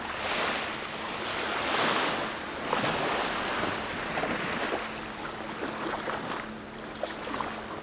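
Small waves washing and lapping onto a sandy shore in surges, with the splash of bare feet wading through the shallows. A faint steady hum runs underneath, clearest in the second half.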